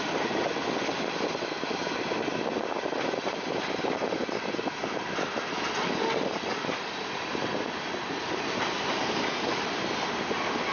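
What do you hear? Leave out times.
Freight train cars rolling past at close range: a steady rumble of steel wheels on the rails.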